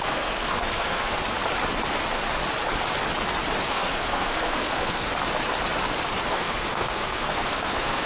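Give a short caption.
Light rain falling steadily in a forest: a dense, even patter of many small drops.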